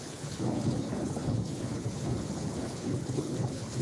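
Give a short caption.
Steady rain with thunder rumbling in two long rolls.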